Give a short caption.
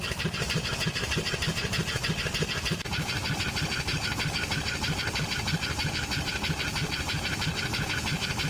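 A 5 hp single-cylinder steam engine running steadily on steam from a vertical boiler. It makes a fast, even beat of exhaust chuffs over a constant hiss of escaping steam.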